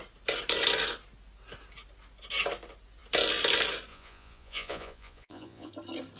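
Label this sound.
metal bowl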